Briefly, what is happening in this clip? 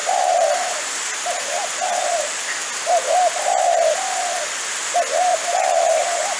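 Spotted dove cooing over and over, its low phrases following one another with only short gaps.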